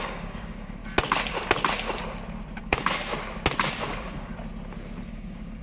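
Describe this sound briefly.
Gunshots in quick strings from a competitor working through a 3-gun stage, opening with an AR-style rifle.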